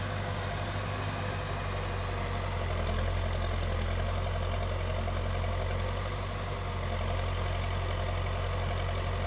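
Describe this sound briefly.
Escorts backhoe loader's diesel engine running steadily while its backhoe arm works, the level swelling and dipping a little from time to time.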